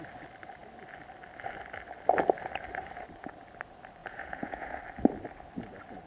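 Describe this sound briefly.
Muffled underwater sound picked up by a submerged action camera in a stream: faint water noise with scattered small clicks and a few soft knocks.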